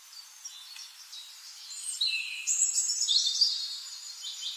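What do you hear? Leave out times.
Small songbirds singing: rapid high-pitched trills and chirps come in several loud bursts, with quieter twittering between them.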